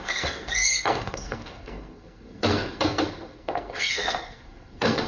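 A long-handled net rubs and knocks against a high window's glass and frame as a fledgling northern cardinal is scooped off the pane. There are repeated short scraping and rustling bursts, the loudest about two and a half seconds in and again near the end, with short high squeaks between them.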